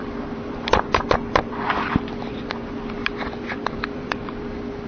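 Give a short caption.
Light clicks and taps of handling noise on a helmet-mounted external mic.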